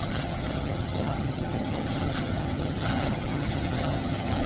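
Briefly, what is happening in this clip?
Motorboat engines running on the water, with wind on the microphone.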